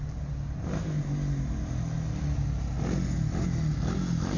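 Single-cylinder motorcycle with a stainless 969 Xtreme aftermarket exhaust running on the road, its exhaust note rising and falling with the throttle several times in the last couple of seconds.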